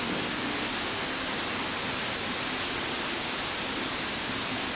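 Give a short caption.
Heavy rain falling in a steady, loud hiss.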